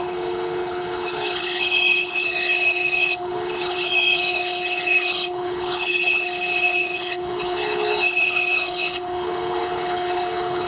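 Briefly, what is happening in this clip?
Porter-Cable plunge router running with a 1/4-inch carbide straight bit, guided by a bushing around a template to cut a round hole through plywood a little at a time. It makes a steady whine.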